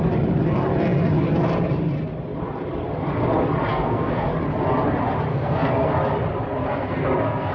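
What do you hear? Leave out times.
Saab JAS39 Gripen's single turbofan jet engine passing overhead during a flying display.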